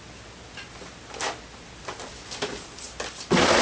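Cardboard packaging being handled: a few faint taps and clicks, then a louder dry rustle for about half a second near the end as a hand reaches into a cardboard box.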